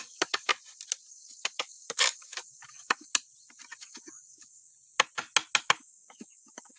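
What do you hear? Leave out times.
Hammer blows on bamboo.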